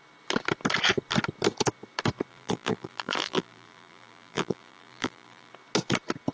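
Typing on a computer keyboard: a quick run of keystrokes for about three seconds, then a few scattered single key presses.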